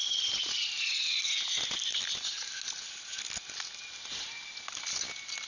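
Hydrogen peroxide foam fizzing on vinyl boat upholstery: faint, scattered crackling and popping. A thin high whistle slowly falls in pitch during the first two seconds.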